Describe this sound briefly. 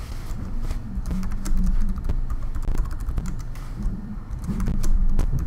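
Typing on a computer keyboard: a long run of quick keystrokes.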